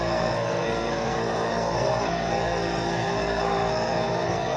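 Small 21-gallon air compressor running steadily under load, with the even hiss of an LVLP spray gun spraying paint.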